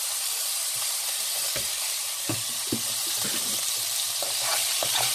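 Diced bacon and chicken breast sizzling in a frying pan with a little oil just poured in: a steady hiss with scattered crackling pops that come more often near the end.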